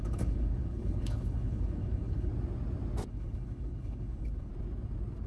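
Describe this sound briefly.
Steady low drone of running air-handling equipment, with scattered sharp clicks and knocks from hand tools on a metal duct smoke detector housing as its cover comes off and its wires are worked.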